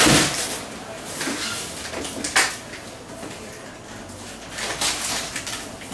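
Cardboard boxes being handled on a table: a sharp knock about a quarter second in, a second knock about two and a half seconds in, and faint scraping and rustling of cardboard between.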